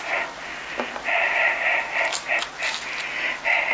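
A person breathing close to the microphone in short, irregular puffs, with a couple of faint clicks.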